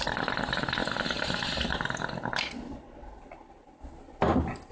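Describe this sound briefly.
Water bubbling in a glass dab rig as someone inhales through it.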